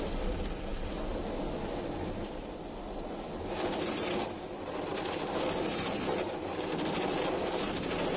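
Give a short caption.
Automatic car wash heard from inside the car: the rotating brushes scrub and slap against the body and windows with a steady rumble and clatter.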